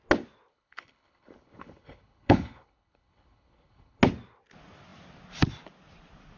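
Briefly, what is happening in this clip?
An axe chopping into a log.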